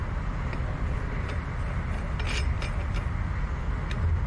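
A few light metallic clicks and clinks as the brass packing adjusting ring and its spring-loaded locking pin are handled inside a Hale pump's bearing housing, over a steady low background rumble.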